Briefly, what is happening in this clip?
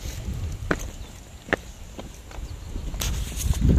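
Footsteps on loose rock riprap.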